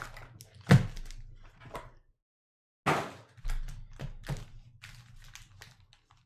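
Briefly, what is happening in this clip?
Foil trading-card packs and torn cellophane wrap handled on a tabletop: crinkling.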